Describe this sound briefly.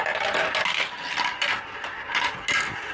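Glass marbles rolling and clattering through a plastic marble run, spinning around funnel bowls and dropping through the tubes.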